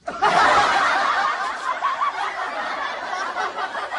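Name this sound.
laughter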